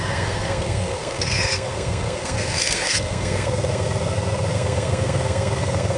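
Small bench lathe running with a steady motor hum while a green abrasive sheet is pressed against a spinning wooden part, giving a rasping rub, with brief louder scraping about one and a half and two and a half seconds in.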